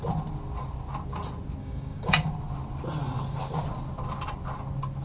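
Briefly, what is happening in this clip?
Small metal clicks and scrapes of a large bolt being worked by hand into its threads under a bus frame.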